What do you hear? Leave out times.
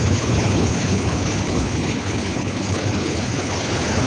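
Ocean surf breaking on the beach below, a steady rushing noise, with some wind on the microphone.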